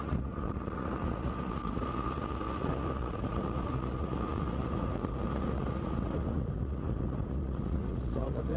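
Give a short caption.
Motorcycle at highway speed: heavy, steady wind rush on the rider-mounted microphone over the engine's even drone, with a steady high whine running through it.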